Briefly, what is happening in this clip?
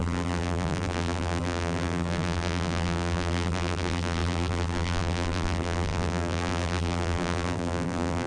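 Locost kit car's Ford Crossflow four-cylinder engine driven hard on a race circuit, its note rising and falling with the revs through gear changes. It is heard through loud, constant wind noise on the open-cockpit microphone.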